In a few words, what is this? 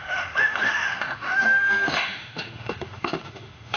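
rooster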